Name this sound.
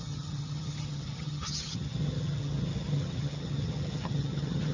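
vehicle engine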